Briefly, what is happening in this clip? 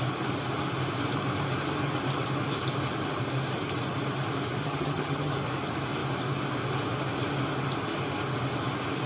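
Steady ambient rain hiss mixed with a crackling wood fire, small pops scattered irregularly throughout.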